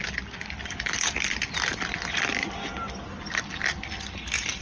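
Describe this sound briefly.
Several cats crunching dry kibble, a dense run of irregular sharp crunches and clicks.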